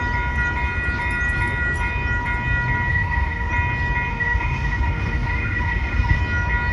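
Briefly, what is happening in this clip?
Level crossing warning alarm ringing steadily over a low rumble as an electric tram approaches.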